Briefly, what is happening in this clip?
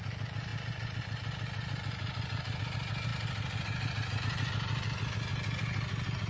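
2018 Ducati Panigale V4S's 1103cc Desmosedici Stradale V4 engine idling steadily through its stock exhaust.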